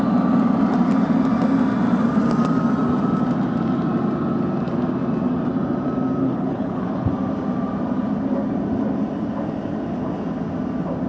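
Gauge 1 model train running on its track: a steady rumble of metal wheels on the rails and the locomotive's drive, with a faint wavering tone above it. It fades slowly as the train moves away.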